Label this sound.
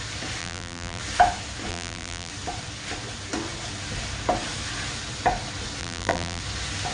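frying pan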